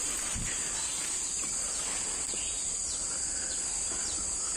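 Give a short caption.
Steady high-pitched chorus of forest insects, with a few faint crackles of footsteps on dry leaf litter.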